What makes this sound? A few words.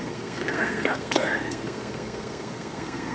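whispering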